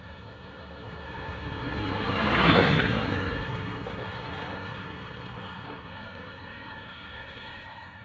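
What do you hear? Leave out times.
A motorbike passes close by on the road.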